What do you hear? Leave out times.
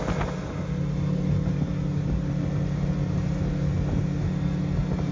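Motorboat running steadily at speed across choppy water, a steady engine hum under rushing wind and water noise.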